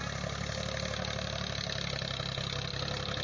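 Deutz-Fahr Agrolux 45 4WD tractor's diesel engine running steadily while it pulls a cultivator through soil.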